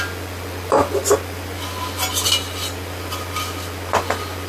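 Small objects being handled and set down: a sharp knock at the start, two more around a second in and another pair near the end, with light rustling and rubbing between. A steady low hum runs underneath.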